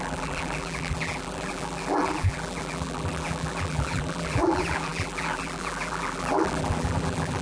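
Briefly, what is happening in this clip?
Flock of birds calling faintly overhead: a stream of quick, high chirps.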